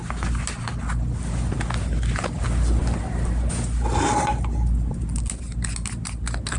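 Light clicks and taps of a fountain pen being taken apart by hand, with its parts set down on a wooden board.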